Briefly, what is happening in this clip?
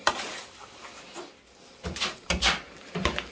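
A steel taping blade scraping and slapping gypsum plaster compound on a hawk as accelerator is worked into the mix, with irregular scrapes and sharp taps.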